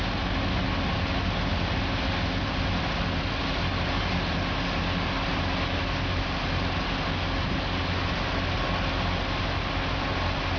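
An engine running steadily, with a constant loud hiss over it and no pauses.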